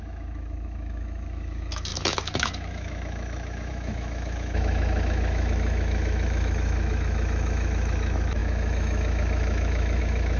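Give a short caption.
Car engine running steadily.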